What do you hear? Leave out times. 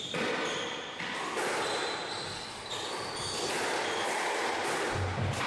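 Squash rally: the ball struck by rackets and smacking off the court walls, each hit a sharp thud that rings on in the hall.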